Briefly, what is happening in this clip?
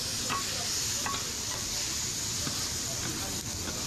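Steady kitchen hiss at a food counter, with a few light clicks and taps as food is served.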